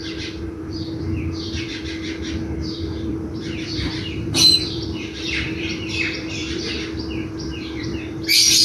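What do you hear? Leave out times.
Small birds chirping in quick clusters over a steady low hum, with about five sharp clinks of a metal spatula against the aluminium pot.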